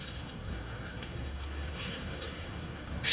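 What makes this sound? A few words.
raccoon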